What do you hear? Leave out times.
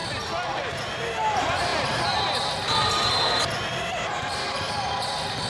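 Live game sound in a gymnasium: a basketball bouncing on the hardwood court amid indistinct voices of players and spectators, echoing in the hall.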